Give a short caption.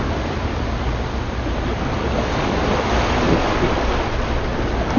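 Small ocean waves breaking and washing up a sandy beach.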